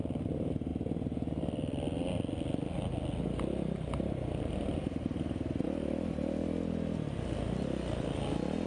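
Dirt bike engine running under changing throttle while riding a rough trail, its pitch rising and falling more from about two-thirds of the way in, with two sharp ticks about halfway through.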